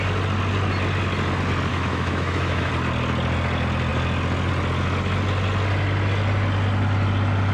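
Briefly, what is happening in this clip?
Tractor's diesel engine pulling a fully loaded trolley uphill in high-range first gear, running steadily under heavy load with a constant low drone.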